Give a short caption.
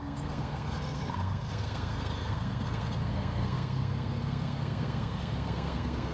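Narrow-gauge TU2 diesel locomotive hauling passenger coaches away past the platform.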